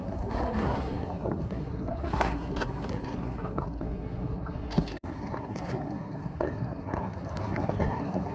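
Choppy water lapping and splashing against a sea kayak's hull, with small scattered splashes and wind rumbling on the microphone.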